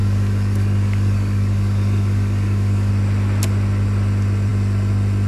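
A steady low hum, with a faint tick about three and a half seconds in.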